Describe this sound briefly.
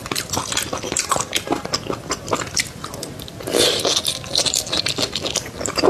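Close-miked eating of mala spicy braised octopus: chewing and biting, with many short, sharp wet mouth clicks throughout.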